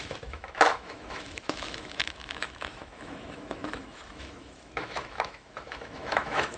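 Thick board-game tokens being handled and set down: scattered light clicks and rustling, with a sharper click about half a second in and a busier run of clicks in the last three seconds.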